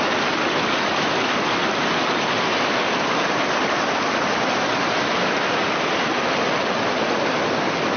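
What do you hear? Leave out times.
Steady rushing of a fast, shallow river running over rocks.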